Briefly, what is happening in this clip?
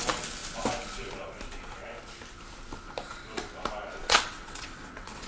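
Plastic wrapping on a baseball card box being torn and crinkled by hand, with scattered sharp crackles and light taps of cardboard packaging.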